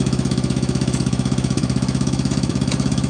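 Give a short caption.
Craftsman riding mower's small engine running steadily while the mower is driven. It runs on a freshly fitted replacement carburetor and intake, the old intake having been cracked.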